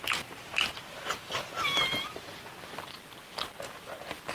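Eating sounds of a man chewing rice and curry with his mouth: scattered wet smacks and clicks, the sharpest just under a second in. About two seconds in, a brief high wavering call is heard over them.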